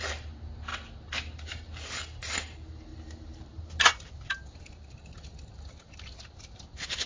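Razor blade scraping old head gasket residue off the aluminium cylinder deck of a Briggs & Stratton mower engine, in short faint strokes. There is a sharp click about three and a half seconds in and a fast chattering run of scrapes near the end.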